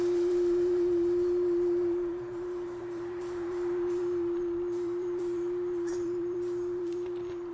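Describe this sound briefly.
A crystal singing bowl sounding one steady pure tone that swells and dips in slow waves.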